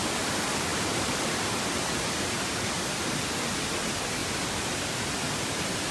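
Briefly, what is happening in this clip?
Rushing white water of a forest river and waterfall, a loud, even, unbroken hiss.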